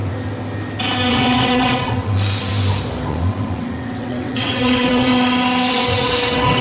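1325 CNC router engraving an MDF sheet: its spindle and drive motors whine in steady tones that shift in pitch as the gantry moves, with two short, loud bursts of high hiss about two and a half and six seconds in.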